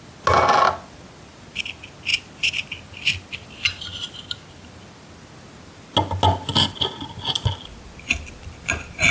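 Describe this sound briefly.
Small metal clicks and light taps from handling and working the rusty parts of an old brass Zippo lighter.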